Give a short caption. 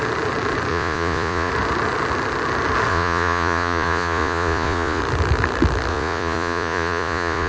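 Steady, muffled rumble and hiss from a rain-soaked microphone picking up wind and surf at the shoreline.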